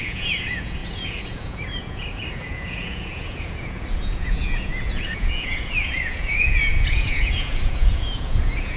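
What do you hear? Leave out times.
Many small birds chirping and calling in quick, busy phrases, with low thuds and rumble at times.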